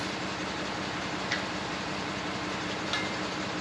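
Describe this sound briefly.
Tractor diesel engine idling steadily.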